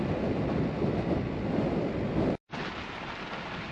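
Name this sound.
wind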